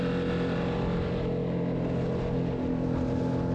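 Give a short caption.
Small skiff's outboard motor running steadily at trolling speed, with water rushing and splashing along the hull.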